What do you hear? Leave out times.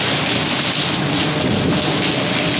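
Heavy rain pouring onto wet concrete and puddles, a steady hiss.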